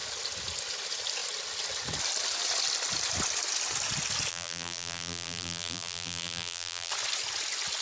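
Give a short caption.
Small forest stream running over mossy rocks and little cascades, a steady rushing and trickling of water.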